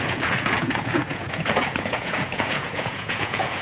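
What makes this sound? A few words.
rumble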